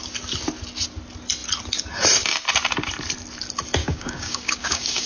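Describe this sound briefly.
Chewing and mouth sounds of someone eating spicy, broth-soaked sea-snail meat: many sharp crunchy clicks and wet smacks, with a few short lulls.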